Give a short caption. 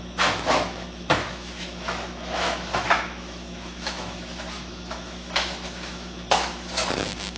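Kitchen clatter of cupboard doors, drawers and pans being handled: a scattering of short knocks and bangs at uneven intervals, over a steady low hum.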